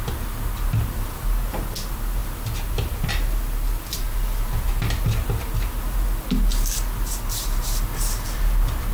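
Wood-mounted rubber stamp being tapped on a small ink pad and pressed onto paper: light scattered taps and clicks with paper rustle, a quick run of taps about seven seconds in, over a steady low hum.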